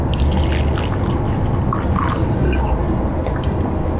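Brewed tea being poured from a glass French press into a small glass mug: a steady trickling pour of liquid.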